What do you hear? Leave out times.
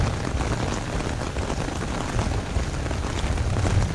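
Heavy, steady rain falling on an umbrella held overhead.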